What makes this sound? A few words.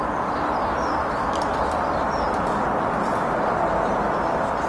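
outdoor ambience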